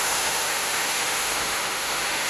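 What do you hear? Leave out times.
Raw chicken pieces sizzling steadily in hot herb-infused olive oil in a large aluminium pot, a rain-like hiss. A few sharp knocks come from the wooden spoon turning the pieces.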